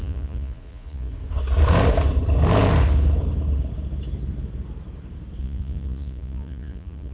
v8 engine rev
Throaty V8 engine blipping its throttle and showing off its horsies, plus some idling.
This recording was done with binaural mics, and will sound best on headphones.
File was edited for fade in/out, hi pass filter